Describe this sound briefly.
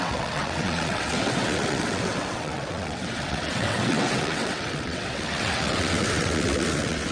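Small waves breaking and washing up a sandy shore strewn with pebbles and shells.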